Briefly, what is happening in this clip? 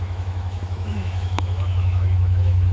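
Inside a train coach: a steady low rumble of the train running.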